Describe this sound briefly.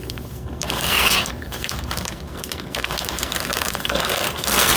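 Plastic zipper bag and the paper wrapping inside it crinkling and rustling as hands press the air out, fold the bag over and smooth it flat.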